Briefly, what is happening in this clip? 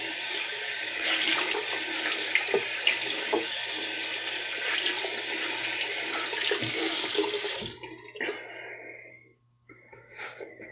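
Bathroom sink tap running steadily.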